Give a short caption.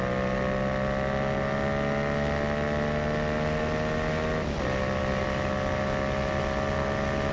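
Yamaha MT-07's 689 cc parallel-twin engine pulling hard in fifth gear at high speed, its pitch slowly climbing as the bike accelerates, over heavy wind rush.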